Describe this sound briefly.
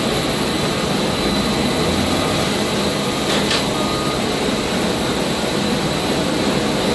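C-130J Super Hercules turboprop engines running, heard inside the cargo hold with the rear ramp open: a steady noise with a thin high whine.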